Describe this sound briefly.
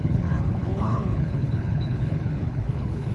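Steady low rumble of motorbike street traffic, with faint voices over it now and then.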